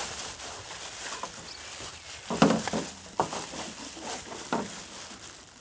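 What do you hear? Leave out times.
Thin plastic bag rustling and crinkling as hands open it and rummage inside, with several sharp knocks of hard objects bumping about.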